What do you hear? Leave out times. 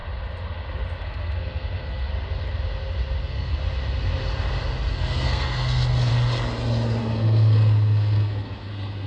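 Airbus A400M's four turboprop engines at takeoff power as it rolls down the runway and lifts off.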